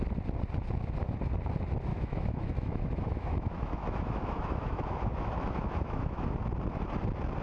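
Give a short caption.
Motorcycle riding at highway speed.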